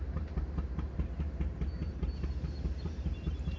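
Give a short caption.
Freight train rolling on the rails.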